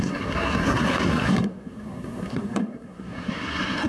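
Aerial fireworks shells bursting: about six sharp bangs spread across a few seconds, the loudest about one and a half seconds in. A steady rushing noise lies under the first second and a half.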